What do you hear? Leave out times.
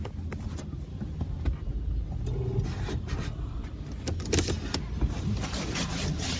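SUV engine idling, heard from inside the cabin.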